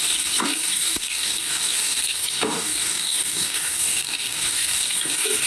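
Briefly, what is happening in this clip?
Battered champadak fritters deep-frying in hot oil in a metal wok: a steady bubbling sizzle and crackle.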